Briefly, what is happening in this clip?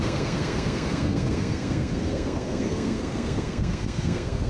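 Sea surf surging and washing over rocks, with wind buffeting the microphone.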